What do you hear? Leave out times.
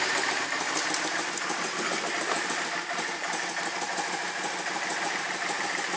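Carbureted air-cooled V-twin engine of a 2003 Yamaha V-Star 650 Custom motorcycle idling steadily.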